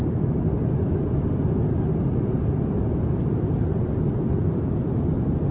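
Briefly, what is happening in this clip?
Airbus A350-900 economy cabin noise in cruise: a steady, loud low rush of airflow and Rolls-Royce Trent XWB engine noise, with a few faint clicks.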